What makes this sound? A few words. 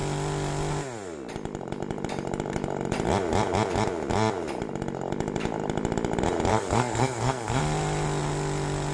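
chainsaw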